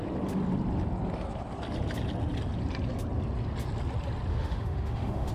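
Wind rumbling on the microphone with small waves washing against shoreline rocks, a steady noise with scattered light clicks through it.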